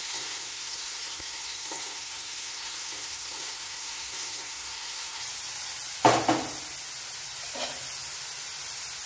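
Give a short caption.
Chopped onions sizzling steadily as they fry in hot oil in a pan. A spoon stirs and scrapes them against the pan now and then.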